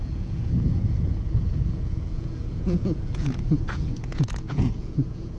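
A steady low rumble, with short snatches of voices and a few sharp clicks in the second half.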